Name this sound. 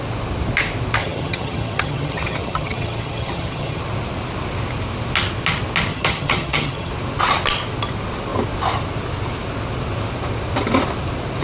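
trowel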